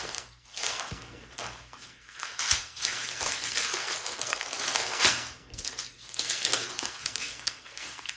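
Small plastic zip bags of diamond painting drills crinkling on and off as they are handled and sorted.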